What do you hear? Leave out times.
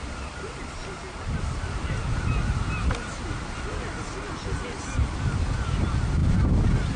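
Eurasian oystercatchers calling below.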